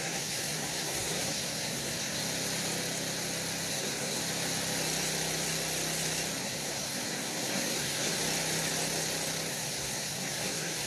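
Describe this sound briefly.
Motor-driven Delco-Remy car alternator used as a stick welder, running steadily with a constant hum whose note shifts slightly several times, with the stick-welding arc burning on steel pipe at times.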